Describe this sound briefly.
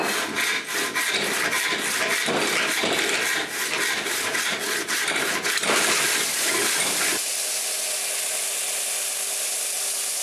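Hand wire brush scrubbing a forged steel hammer head clamped in a vise.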